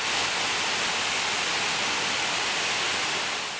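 A 73-foot waterfall running at full volume after heavy rain, a steady rushing of falling water that fades out near the end.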